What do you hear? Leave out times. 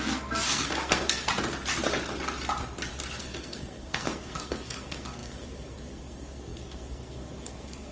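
Light clicks and knocks of a small toy pumpkin being batted across a hard floor by cats.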